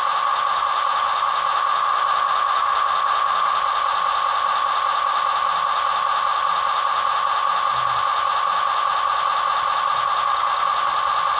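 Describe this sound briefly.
The sound module of a 1/16 scale Wedico DAF XF 8x8 RC truck plays a diesel engine sound through its small speaker.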